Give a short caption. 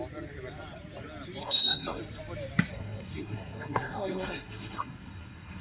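A volleyball being struck by players' hands and arms during a rally: about five sharp smacks at irregular intervals, with spectators' voices and shouts throughout.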